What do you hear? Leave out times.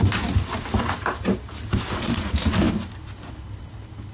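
Kittens playing on and around a cardboard box: paws scrabbling and bumping against the cardboard.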